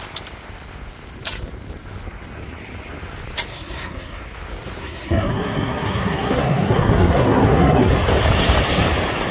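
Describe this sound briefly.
Wind on the microphone with a few sharp clicks.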